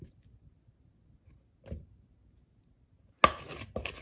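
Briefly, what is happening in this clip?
A metal spoon stirring a stiff, shaggy bread dough in a mixing bowl, with irregular scraping and sharp knocks of the spoon against the bowl.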